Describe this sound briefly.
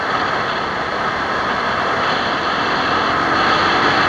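SWM RS650R single-cylinder motorcycle riding along a gravel road, picked up by an action camera on the bike: engine running under a heavy rush of wind and tyre noise.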